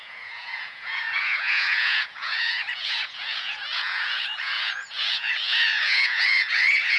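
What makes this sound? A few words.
gull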